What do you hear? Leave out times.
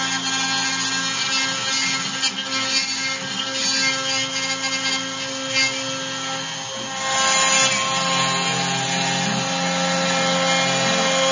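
CNC router carving a 3D relief in wood: the spindle runs steadily while the stepper motors give shifting, stepping tones as the bit moves.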